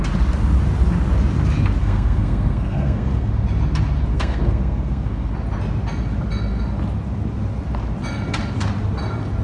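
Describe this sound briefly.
Steady low outdoor rumble.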